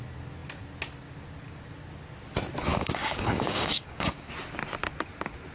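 Dell laptop power button, freshly repaired, clicking as it is pressed. A few small clicks, then a sharper click about two and a half seconds in, followed by a second or so of noise and another click just after.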